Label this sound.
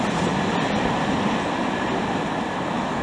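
freight train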